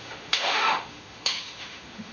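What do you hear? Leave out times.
Metal spoon stirring pork menudo in a steel wok: scraping, with sharp metal-on-metal clanks against the pan.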